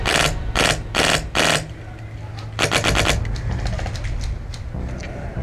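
Airsoft rifle firing full auto: four short rattling bursts in quick succession, then a longer burst about two and a half seconds in, followed by a few fainter scattered snaps.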